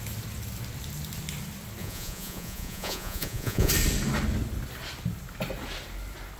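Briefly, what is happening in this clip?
Steady low rushing noise.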